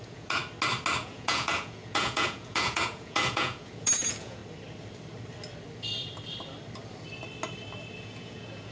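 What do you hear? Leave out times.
Metal hand tools clinking against steel.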